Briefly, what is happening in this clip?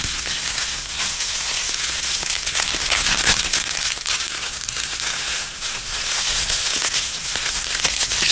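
Crumpled ball of plastic bubble wrap squeezed and rubbed in the hands close to the microphones: a dense, continuous crinkling crackle, mostly high-pitched, with scattered sharper clicks.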